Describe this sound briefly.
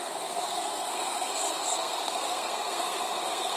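John Deere 5045D tractor's three-cylinder diesel engine running steadily as the tractor pulls an implement through wet paddy mud on half cage wheels.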